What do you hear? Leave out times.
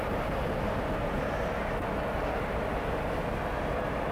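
Steady low rumble of a large ferry's engines and machinery, mixed with wind noise on the microphone.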